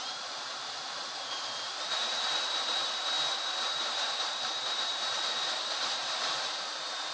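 Cordless drill running continuously with a small bit, cutting away material to open up an aileron servo pocket in a composite glider wing. A steady high motor whine rises a little in pitch about two seconds in and cuts off abruptly at the end.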